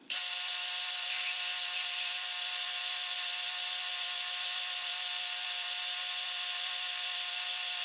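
Metal lathe starting up about a third of a second in and then running steadily while a quarter-inch twist drill, fed from the tailstock, bores a pilot hole into the end of the spinning bar stock. The sound is an even mechanical whine of several steady tones over a cutting hiss.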